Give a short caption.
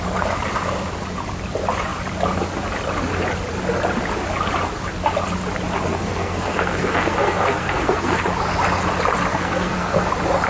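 Sea water washing against breakwater rocks over a steady low engine-like hum, with scattered small knocks and clicks.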